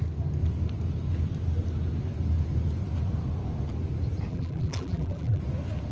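Steady low rumble throughout, with one sharp click about four and a half seconds in.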